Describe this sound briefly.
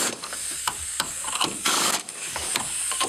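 Impact gun running in a few short bursts, driving down the top mount nut of a coilover on the strut tower.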